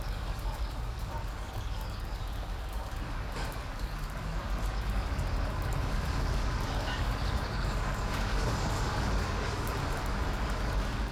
all the mornings of the ... - mar 19 2013 tue